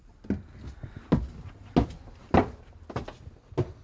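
Footsteps climbing a steep staircase: about six separate thuds, a little over half a second apart.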